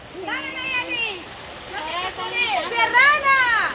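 High-pitched voices calling out in drawn-out, rising and falling cries, over the steady rush of a small creek running past.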